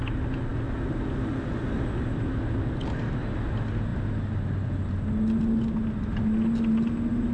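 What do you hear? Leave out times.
Steady road rumble of the vehicle carrying the camera riding along a street.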